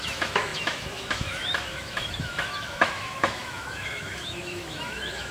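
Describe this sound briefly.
Several birds chirping and calling with short whistled notes. A few sharp clicks or taps stand out.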